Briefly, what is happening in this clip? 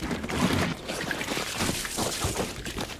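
A dense, noisy run of crashing and clattering impacts, mixed with splashing.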